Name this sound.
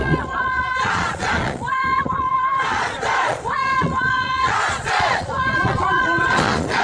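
crowd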